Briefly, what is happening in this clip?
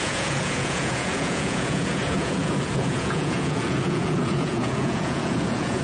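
Heavy vehicles running slowly over a muddy road, with crowd voices in the background. A steady low engine drone swells.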